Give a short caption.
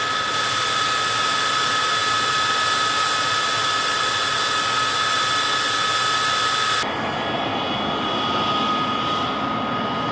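MiG-23's single turbojet engine running at taxi power, a steady jet rush with a high, constant turbine whine.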